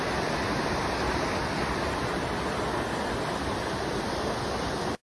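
Creek rapids rushing steadily over rocks, an even hiss of whitewater that cuts off suddenly about four and a half seconds in.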